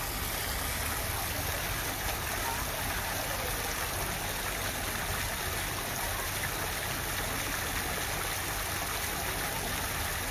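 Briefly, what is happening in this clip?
Waterfall.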